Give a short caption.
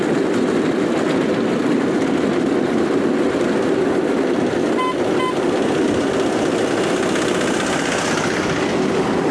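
Ride-on miniature railway train running along the track, with a steady rumble from its wheels on the rails.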